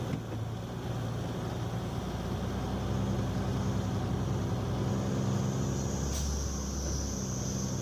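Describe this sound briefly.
Truck engine running while driving, with road noise.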